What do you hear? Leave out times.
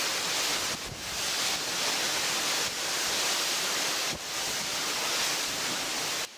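Wind buffeting the microphone in gusts over the steady rush of the sea along a moving cruise ship's side.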